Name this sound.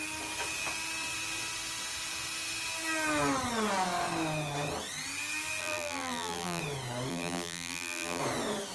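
rotary tool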